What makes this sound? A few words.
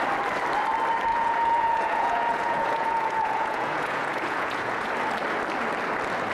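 audience applause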